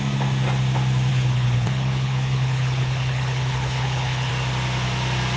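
Nissan 350Z's VQ35DE 3.5-litre V6 idling just after start-up. The revs ease down in the first half-second, then it idles steadily.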